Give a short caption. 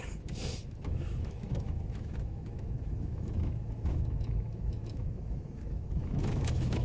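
4x4 vehicle engine running while driving. It revs up, rising in pitch.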